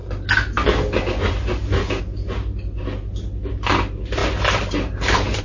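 Crunchy spicy cracker sticks being bitten and chewed: faint, irregular crunches.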